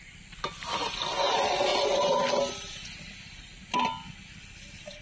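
Syrupy winter melon pieces sliding and splashing out of a metal bowl into a metal karai, a wet clatter with the pan ringing for about two seconds. A single sharp metal clank follows about three and a half seconds in.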